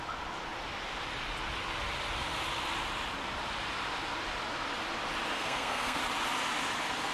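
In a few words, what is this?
metro train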